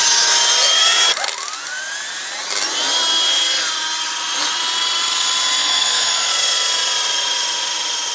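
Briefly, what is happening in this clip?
Small battery-powered single-rotor RC helicopter flying, its electric motor and rotor making a high whine that wavers up and down in pitch.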